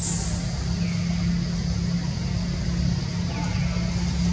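Steady low engine-like rumble with a constant hum, and two faint short falling chirps.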